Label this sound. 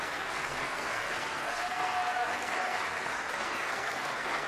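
audience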